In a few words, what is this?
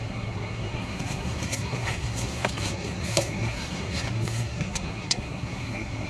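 wiring connector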